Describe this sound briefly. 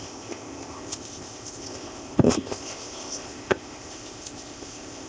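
Sliced onions being tossed and squeezed by hand in a plastic colander: a few brief crisp rustles and clicks.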